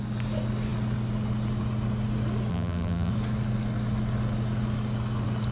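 A steady low hum with a light hiss behind it, unchanging throughout.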